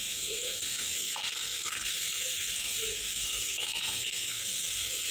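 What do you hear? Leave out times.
A few faint clinks of ice cubes being dropped into ceramic mugs, over a steady hiss.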